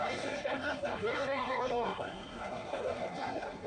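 Chatter of several voices talking over one another, photographers calling out, loudest in the middle.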